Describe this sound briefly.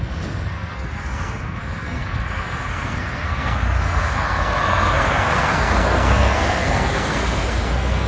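Road traffic: several cars pass one after another, each swelling and fading as it goes by, over a low steady engine rumble from a garbage truck working further down the road.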